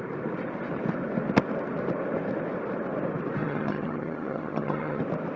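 HO scale model train running along its track, heard from on board: a steady rumble of wheels and motor with scattered light clicks, and one sharper click about one and a half seconds in.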